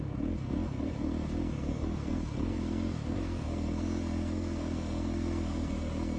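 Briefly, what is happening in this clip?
A Honda CRF250R four-stroke single-cylinder motocross bike heard from on board, the engine running hard under throttle as it is ridden along a dirt track.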